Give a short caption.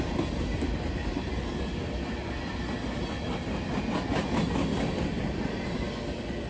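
Freight train cars rolling past on the track.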